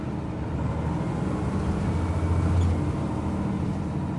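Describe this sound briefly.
Volvo B10B single-deck bus's diesel engine heard from inside the saloon as the bus drives along.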